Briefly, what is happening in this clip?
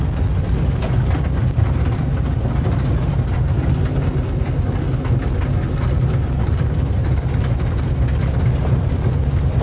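UAZ-469B's four-cylinder petrol engine running steadily under load, heard from inside the cab while driving slowly over rough dirt track, with scattered knocks and rattles.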